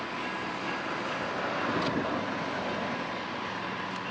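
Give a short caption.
Norfolk and Western steam locomotive running.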